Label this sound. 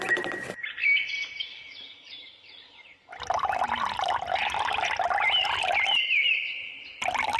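pouring water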